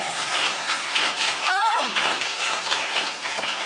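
Studio audience laughing and clapping, with one voice rising and falling sharply just before halfway through.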